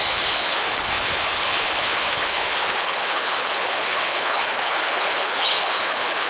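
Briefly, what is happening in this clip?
Outdoor spring ambience: an insect's steady high-pitched trill runs without a break over a soft even hiss.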